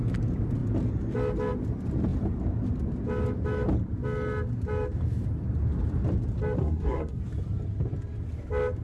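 Steady low rumble of a 2000 Toyota Vista being driven, heard from inside the cabin, with a two-tone car horn beeping in short taps: about ten beeps in clusters, one a little longer around four and a half seconds in.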